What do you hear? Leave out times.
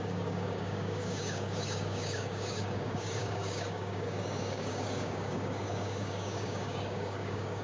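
Metal lathe running steadily with a low hum while its cutting tool scrapes a spinning metal sleeve, a harsh rasping sound.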